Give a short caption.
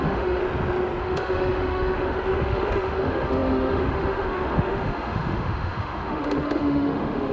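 Wind rushing over the microphone and road noise while riding a Zero 10x electric scooter along a city street at speed, with a steady, slightly wavering whine underneath.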